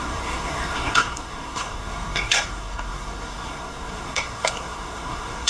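White plastic rice paddle knocking against the rim of an aluminium rice pot and a bowl while cooked rice is scooped out: about six short clinks with a brief ring, the loudest near the end.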